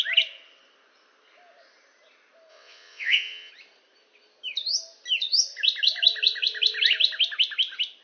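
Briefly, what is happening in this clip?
Northern cardinal singing.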